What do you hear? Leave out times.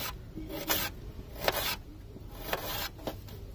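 Kitchen knife cutting onions on a steel tray.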